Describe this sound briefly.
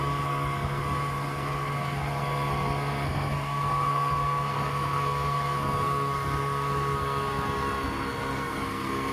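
1956 Wizard Super 5 two-cylinder outboard motor running steadily under way.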